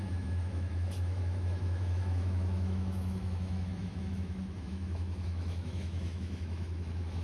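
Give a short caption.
Norfolk Southern diesel freight locomotives pass close by with a loud, deep engine drone.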